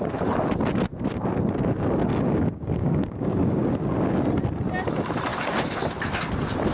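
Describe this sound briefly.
Strong wind buffeting the camera microphone aboard a sailing catamaran under way, with the rush of water along the hulls.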